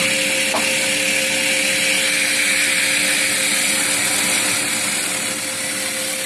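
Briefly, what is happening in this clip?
Bridgeport-clone milling machine running steadily as a half-inch solid carbide end mill cuts a slot in silicon bronze. Its steady hum is mixed with the constant hiss of an air and coolant mist blowing on the cut.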